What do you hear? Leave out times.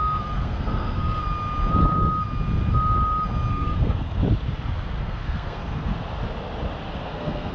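Heavy rotator tow truck's diesel engine running steadily under load as its boom swings a suspended 40 ft shipping container. A vehicle warning beeper sounds in a long run of repeated beeps.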